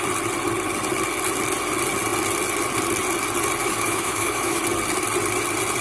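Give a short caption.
A few knocks and scrapes as a pan is emptied into a steel grinder jar and the lid put on.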